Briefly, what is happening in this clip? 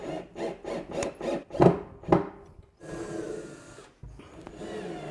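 Cordless drill boring pilot holes into a particleboard cabinet side and driving screws through a metal mounting bracket.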